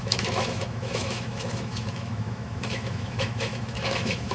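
A cat pawing and scratching at the slot of a round mouse-tail cat toy on carpet: several short scratchy rustles in quick bouts, over a steady low hum.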